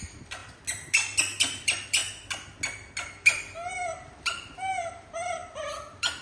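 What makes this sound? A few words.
monkey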